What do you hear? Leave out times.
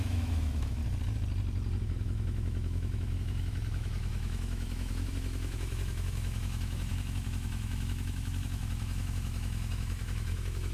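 1981 Yamaha XJ750's air-cooled inline-four engine running.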